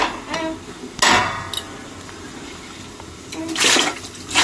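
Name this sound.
pouring water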